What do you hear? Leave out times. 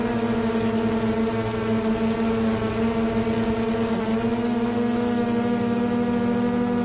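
DJI Mavic Pro quadcopter's propellers and motors running close to the microphone: a loud, steady buzzing hum.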